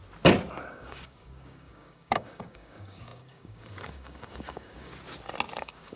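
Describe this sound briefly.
Steel parts of a band sawmill bed being handled.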